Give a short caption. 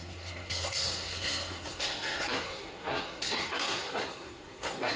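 Porcelain crockery clinking and knocking together in irregular clatters, some strikes ringing briefly.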